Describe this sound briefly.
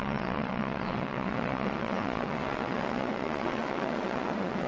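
Keihan electric train running at speed along a station platform, a steady loud noise of wheels on rail that holds throughout and eases just after.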